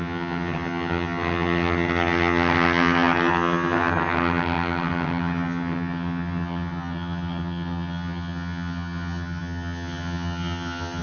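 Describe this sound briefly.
Road traffic: vehicles passing one after another.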